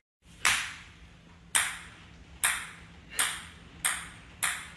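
A small hard ball bouncing on a hard floor: about seven sharp, ringing pings that come closer and closer together.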